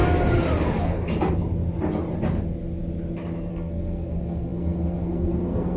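Elevator door operator whining as the cab doors of a Schindler 5500 slide shut: the whine rises, holds briefly and falls away, followed by a couple of clicks as the doors lock. Then a steady low hum from the gearless belt-drive traction machine as the car gets ready to go up.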